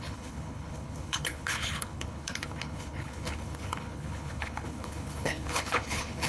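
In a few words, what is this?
camera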